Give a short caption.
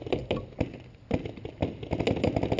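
Paintball markers firing quick strings of shots, in several volleys with short pauses between them.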